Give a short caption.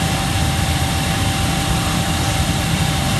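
Steady drone of commercial kitchen fans and equipment.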